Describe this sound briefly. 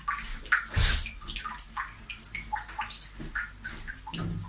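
Water dripping and trickling inside an open toilet cistern, in small irregular drops, with a couple of dull thumps.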